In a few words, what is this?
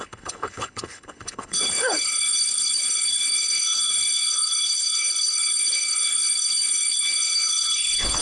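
clock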